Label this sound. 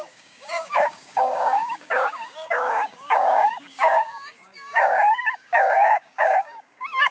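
dog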